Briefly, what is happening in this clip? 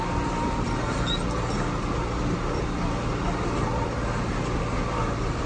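Farm vehicle's engine running steadily, heard from inside the cab while driving, a low even drone with a faint higher whine that comes and goes.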